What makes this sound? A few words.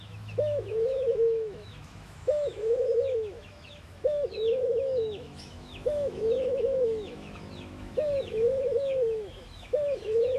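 dove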